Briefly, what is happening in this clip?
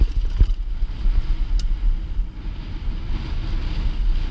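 Mountain bike descending a dry dirt trail: wind buffeting the on-bike camera's microphone over the rumble of tyres rolling on loose dirt and gravel, with a few sharp knocks as the bike jolts over bumps and rocks.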